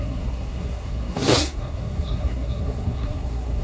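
Outdoor ambience: a low steady rumble, with one short hissing noise about one and a half seconds in and a few faint high peeps after it.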